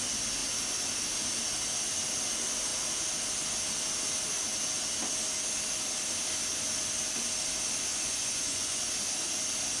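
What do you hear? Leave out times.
Pressure cooker under pressure, venting steam through its weighted valve with a continuous, steady high hiss. A faint thin tone sits under the hiss at times.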